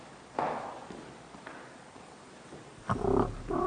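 Mostly near silence with a faint rustle, then near the end a man's low, short voiced sound in two parts, picked up close to the lectern microphone, with a low hum under it.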